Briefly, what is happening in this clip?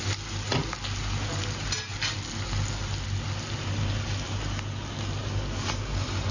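Sliced onions and bay leaves sizzling in hot oil in an iron kadai, with a steel spoon scraping and stirring against the pan.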